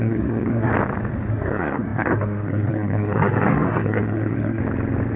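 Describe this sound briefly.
Motorcycle engine running while riding, under steady road and wind noise.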